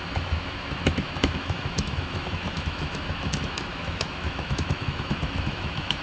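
Computer keyboard typing: irregular light key clicks over a steady low hiss.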